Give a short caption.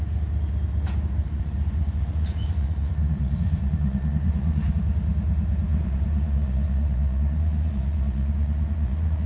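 Freight train rolling past close by: a steady low rumble of cars on the rails.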